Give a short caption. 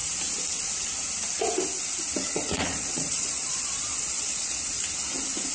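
Onion and spice masala frying in oil in a kadai, a steady sizzle.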